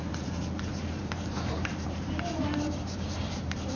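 Chalk writing on a blackboard: a scatter of light taps and scratches as the chalk strikes and drags across the board, over a steady low hum.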